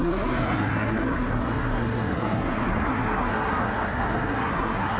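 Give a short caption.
Road traffic: cars passing one after another, each swelling up and fading away over a steady background of traffic noise.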